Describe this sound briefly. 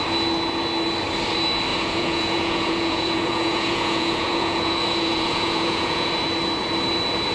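Airbus A330-303's General Electric CF6-80E1 jet engines running at idle after pushback: steady jet noise with an unchanging high whine over a lower hum.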